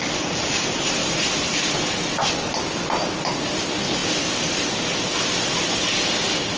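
Noodles and vegetables sizzling in a wok while being stirred with a wooden spoon, which knocks against the pan four times in quick succession midway through.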